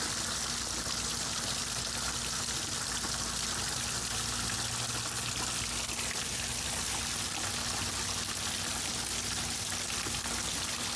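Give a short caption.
Rain falling steadily on a garden pond, pattering on the water surface, mixed with water trickling from a terracotta urn's spout into the pond. A faint steady low hum runs underneath.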